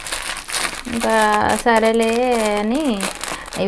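Plastic grocery packet crinkling as it is handled, mostly in the first second and again shortly before the end. A woman's voice sounds in between.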